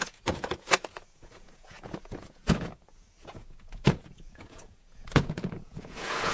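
A plastic storage box and its lid being handled and shut, with hiking boots set down on it: a string of separate knocks and thunks, then a longer scraping rustle near the end.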